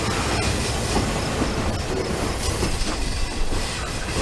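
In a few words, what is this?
model train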